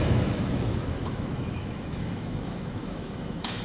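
Steady low rumble and hiss of background noise, a little louder in the first second, with one faint click near the end.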